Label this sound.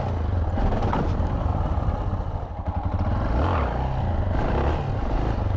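motorcycle engine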